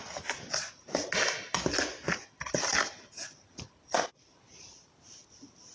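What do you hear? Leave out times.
A plastic spoon scooping and stirring flour in a plastic tray.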